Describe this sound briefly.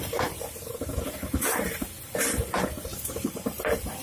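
Wooden spoon scraping and stirring a dry coconut-and-squid stir-fry around a clay pot: irregular scratchy strokes.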